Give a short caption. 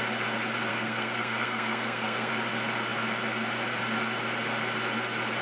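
Metal lathe running steadily, turning down a 12L14 steel bar with a light skim cut: an even machine hum with several steady tones that does not change.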